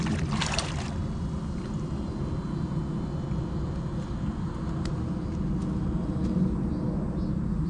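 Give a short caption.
A steady low mechanical rumble and hum throughout.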